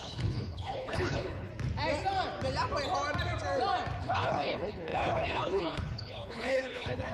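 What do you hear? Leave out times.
Basketball bouncing on a hardwood gym floor during a pickup game, with many short impacts amid players' shouting and calls, in a large reverberant gym.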